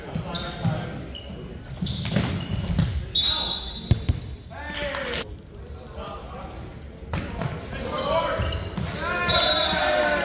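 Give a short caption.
Volleyball rally in an echoing gymnasium: several sharp slaps of the ball being hit.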